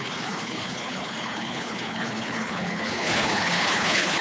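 Class 345 electric multiple unit moving along the platform: a steady low hum of its traction equipment under wheel-on-rail noise. About three seconds in, a hiss of higher noise comes up and the sound grows louder.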